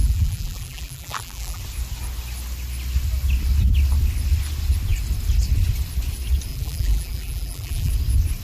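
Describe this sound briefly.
Outdoor ambience: a low, gusting wind rumble on the microphone, with a few scattered footsteps and rustles through the garden plants.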